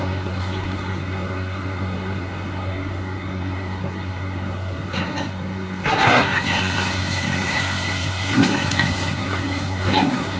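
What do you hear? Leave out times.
Komatsu hydraulic excavator's diesel engine running steadily while digging.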